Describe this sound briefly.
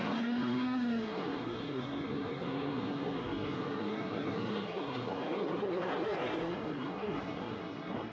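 Motorcycle ride with engine noise and wind rush.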